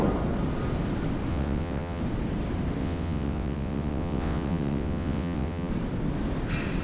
De Krijtberg Singel, Binnenstad, Amsterdam, Nizozemsko - De Krijtberg
De Krijtberg of Sint-Franciscus Xaveriuskerk is een rooms-katholieke rectoraatskerk in het centrum van Amsterdam, gewijd aan de heilige Franciscus Xaverius. De kerk staat aan het Singel en maakt deel uit van binnenstadsparochie van de Heilige Nicolaas. Hij staat in de volksmond ook wel bekend als De Rijtjeskerk.